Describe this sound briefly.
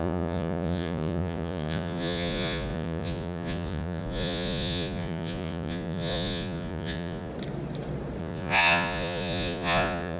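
Close-miked eating sounds from fried fish eaten by hand.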